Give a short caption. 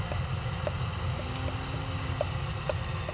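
Kubota DC-93 rice combine harvester's diesel engine running steadily as the machine cuts and threshes the crop, a deep continuous drone.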